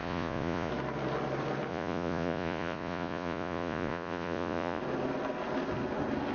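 Light single-engine helicopter flying overhead, a steady drone of rotor and turbine.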